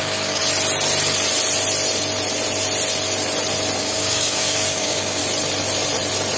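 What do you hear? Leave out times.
High-pressure washer spraying a jet of water onto the corrugated steel plates of a plate heat exchanger: a steady hiss of spray with a constant hum under it.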